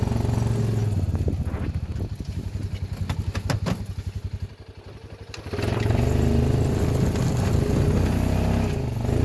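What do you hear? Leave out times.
Honda Pioneer 700 UTV's single-cylinder engine working under load as it pushes a plow blade through deep snow.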